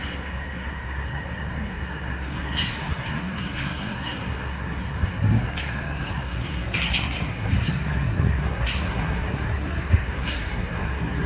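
Diesel concrete mixer truck approaching along the road, its engine rumble growing steadily louder as it nears.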